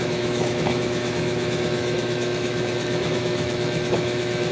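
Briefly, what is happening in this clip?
A steady mechanical hum with one constant tone from a running household appliance.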